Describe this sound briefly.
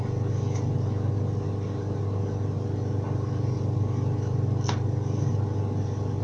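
A steady low mechanical hum.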